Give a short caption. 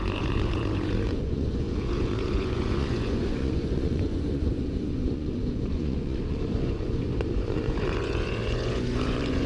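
Motorcycle engines on the move, the pitch climbing and falling again and again as the throttle opens and closes through the bends, over a constant rush of wind and road noise.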